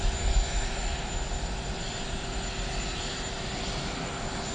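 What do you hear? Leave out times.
Steady turbine whine from a parked jet airliner: a constant high thin tone and a mid-pitched hum over rushing noise.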